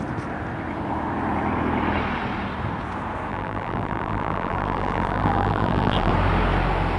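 City road traffic: cars and a small truck driving past, a steady wash of engine and tyre noise. A low engine rumble swells in the second half as a vehicle goes by, then eases near the end.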